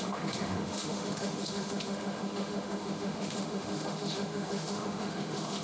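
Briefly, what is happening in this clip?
Eating sounds: people eating rice and curry by hand from steel plates, with scattered short clicks and smacks of chewing and fingers on metal.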